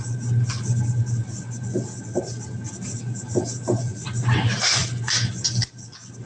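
Marker scratching and squeaking on a whiteboard in short strokes, loudest in a quick cluster about four and a half seconds in. A faint steady room hum sits underneath.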